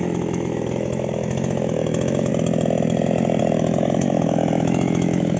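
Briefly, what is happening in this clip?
Falcon two-stroke chainsaw engine running steadily.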